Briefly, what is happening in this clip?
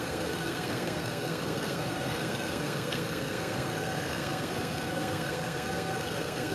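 Ford 5.4-litre Triton V8 idling steadily, with a steady high-pitched whine running over the engine sound.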